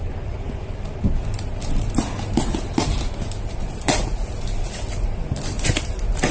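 A cardboard parcel wrapped in bubble wrap being cut open with a box cutter and its flaps pulled back by hand: irregular sharp clicks, taps and crackles of cardboard and plastic, bunched around the middle and again near the end.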